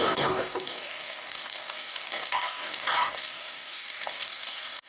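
Freshly added chopped onions sizzling in hot oil with cumin in an iron kadhai: a steady frying hiss. There are two louder bursts of clatter and sizzle, one just after the start and one about three seconds in. The sound breaks off abruptly near the end.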